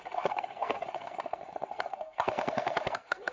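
Airsoft guns firing on full auto: two long rattling bursts of rapid shots, then a run of separate, sharper single shots near the end.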